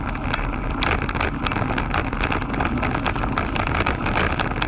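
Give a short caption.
Mountain bike rolling fast over a gravel dirt track, the tyres crunching on the stones and the bike rattling with many small clicks, under steady wind rush on the camera's microphone.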